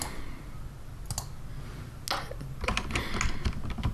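Scattered clicks of a computer mouse and keyboard as shapes are selected and filled in an image editor, the sharpest a little past the middle and a quick cluster near the end.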